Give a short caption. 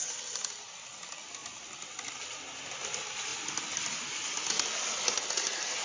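N-gauge model trains running on the layout track: a steady high hiss from wheels and motors, with dense fine clicking.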